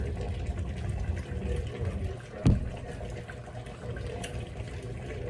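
Pot of curry chicken simmering on the stove, a steady low bubbling, with one sharp knock a little under two and a half seconds in.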